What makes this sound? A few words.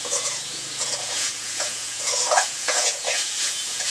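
machete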